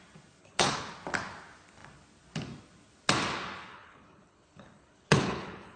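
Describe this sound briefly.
Hammer blows on a metal pull bar, knocking a Parky parquet floorboard into place: about a dozen sharp, ringing strikes at uneven intervals.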